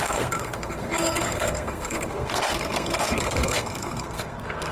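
A heavy ceramic Komodo Kamado grill being rolled and turned on its wheels over pavers: irregular sharp clicks and clinks, the loudest about a second in and near the middle.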